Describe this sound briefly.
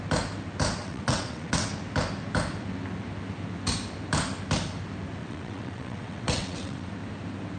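Blacksmith's hand hammer striking metal on an anvil, forging by hand.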